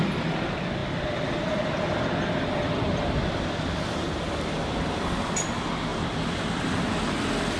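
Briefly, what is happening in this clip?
Jet engine noise from an Airbus A350's Rolls-Royce Trent XWB turbofans as the airliner climbs away overhead.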